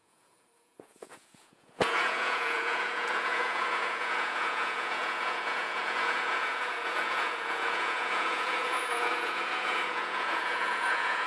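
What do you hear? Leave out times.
Cat 523B tracked feller buncher working: its diesel engine and hydraulics run loud and steady, with a thin high whine wavering above them.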